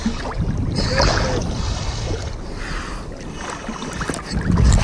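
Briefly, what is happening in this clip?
Water sloshing and splashing against a camera held at the water's surface.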